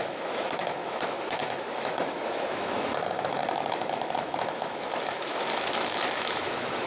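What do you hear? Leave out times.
Fireworks going off.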